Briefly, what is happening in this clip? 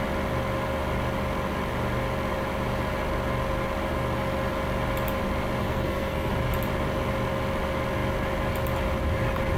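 Typing on a computer keyboard.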